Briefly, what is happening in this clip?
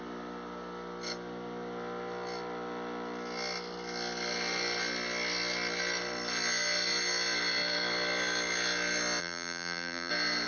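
Bench grinder motor running with a steady hum.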